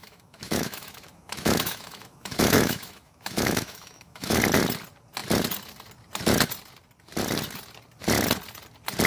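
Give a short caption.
Snapper gas string trimmer pull-started over and over.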